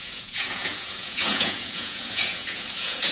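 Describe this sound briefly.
Trek 820 Antelope's 7-speed shifter and rear derailleur being test-shifted.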